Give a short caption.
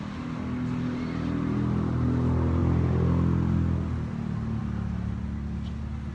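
A motor engine droning with a low, steady hum.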